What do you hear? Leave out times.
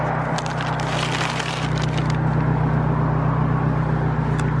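A motor running steadily, a low hum under a broad rush, with crinkling and crackling of plastic wrap and cardboard as a boxed clutch kit is handled.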